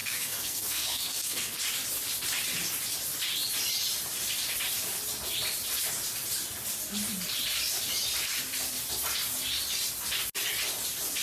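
Eating sounds: chewing and lip-smacking with small clicks from spoons and plates, over a steady hiss. A spoon clinks sharply on a plate near the end.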